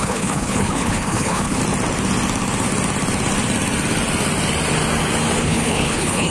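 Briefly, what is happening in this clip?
Motorcycle engines running steadily on the move, heard from a riding motorbike with heavy wind noise on the microphone.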